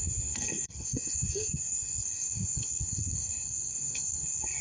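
Insects singing a steady, high-pitched drone, with an uneven low rumble on the microphone underneath. A sharp click comes about half a second in, followed by a brief dropout.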